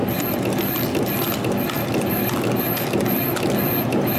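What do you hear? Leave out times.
CNC spring coiling machine running, coiling compression springs from 0.5 mm wire and cutting each one off.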